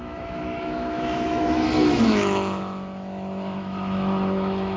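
BMW M3 race car passing at speed: its engine note grows louder to a peak about two seconds in, drops in pitch as it goes by, then carries on as a steady lower note as it pulls away.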